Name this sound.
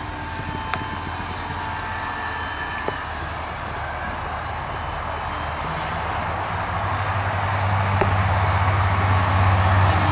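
RC plane motor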